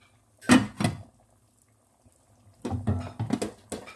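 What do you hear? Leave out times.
Kitchen utensils and a cooking pot clattering.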